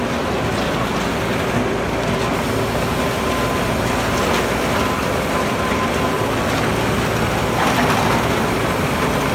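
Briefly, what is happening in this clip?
Bobcat A770 loader's diesel engine running steadily under load while it grades gravel with a grader attachment, with a faint steady whine.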